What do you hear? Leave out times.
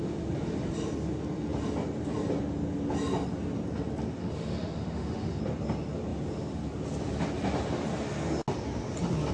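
Train running, heard from inside a carriage.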